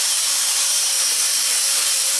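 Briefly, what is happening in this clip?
Cordless drill with a paddle attachment running steadily, stirring quick-set thin-set mortar in a small plastic bucket. The motor holds one even pitch under a bright hiss from the paddle churning the mix.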